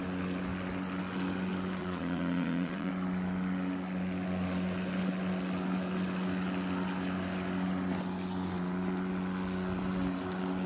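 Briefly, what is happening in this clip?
Two quick clicks.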